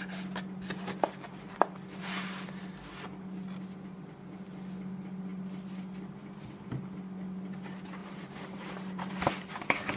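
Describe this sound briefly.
Cardboard packaging and paper inserts being handled: rustling and scraping with several sharp clicks and taps, over a steady low hum.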